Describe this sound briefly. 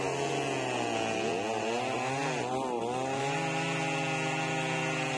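Two-stroke chainsaw running at high revs while cutting into the base of a tree trunk, its engine pitch dipping and recovering several times as the chain bogs down in the wood.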